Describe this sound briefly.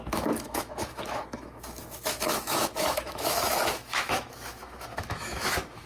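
Clear plastic blister packaging of an action figure being handled and opened.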